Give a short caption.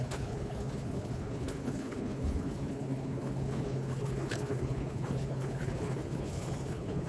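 Shopping cart rolling across a supermarket floor: a steady low rumble with a low hum underneath and a few light clicks.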